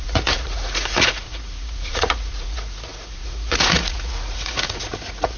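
Sheets of paper rustling and being handled, with a few short sharp taps, the loudest a close pair about three and a half seconds in, over a faint low hum.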